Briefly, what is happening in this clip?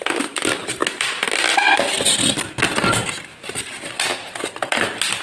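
Inflated latex twisting balloons squeezed and rubbed by hand, giving irregular rubbery squeaks, creaks and crackles.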